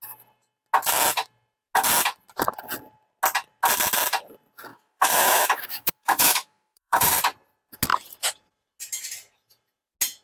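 MIG welder tack-welding stainless steel: about a dozen short bursts of welding arc noise, each well under a second, with silence between them.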